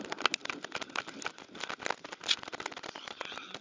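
Harness-mounted camera on a galloping Welsh corgi, rattling and knocking in quick irregular clicks as the dog runs over packed dirt.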